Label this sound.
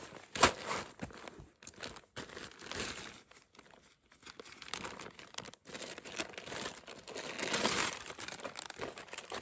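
plastic bag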